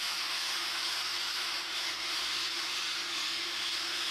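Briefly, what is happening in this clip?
Sandblasting head of a hand-guided blasting table blasting a stone plaque: a steady loud hiss of air and abrasive, with a steady low hum beneath.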